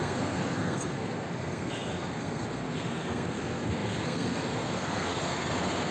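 Rough sea breaking on a stony beach, a steady rush of surf, with a few faint gull calls about two, three and five seconds in.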